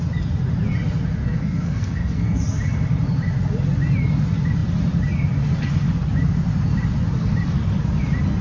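Outdoor ambience of small birds calling: a short high chirp repeated evenly about two to three times a second, with a few longer calls in between, over a steady low rumble.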